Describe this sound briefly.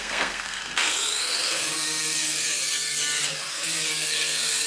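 Power saw cutting through a fiberglass trunk lid's lip, with a steady motor whine over the cutting noise.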